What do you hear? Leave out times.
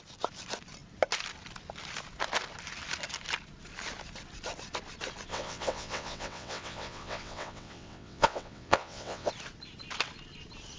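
Knife scraping and cutting a stingray on a wooden chopping board, in irregular rasping strokes.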